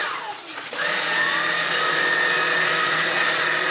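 Cordless stick vacuum cleaner motor running with a steady high whine. Its pitch falls away about half a second in, then the motor starts up again just before a second in and runs steadily.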